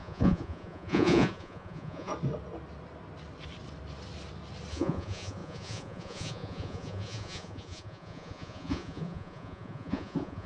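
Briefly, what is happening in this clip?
Steel lathe chuck parts and bevel gears being handled and set down on a wooden workbench: scattered knocks and clunks.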